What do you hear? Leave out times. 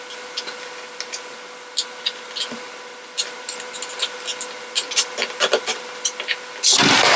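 Light clicks and taps of hands working on the underside of a white plastic MacBook.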